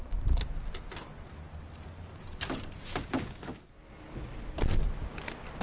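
A folding wheelchair's metal frame rattling and knocking as it is lifted into a car trunk, with a loud thump about five seconds in.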